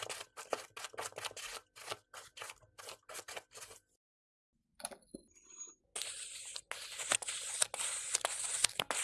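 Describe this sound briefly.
Kinetic sand crunching and crackling close to the microphone as it is cut and pressed.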